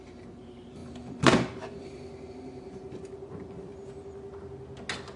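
A plastic 3D-printer toolhead being handled while its PTFE tube is pulled out: two sharp clicks, the louder one about one and a half seconds in and a weaker one near the end.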